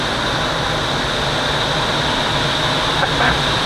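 Steady rush of airflow over a Twin Astir glider's canopy in gliding flight. A couple of short, faint, higher sounds come about three seconds in.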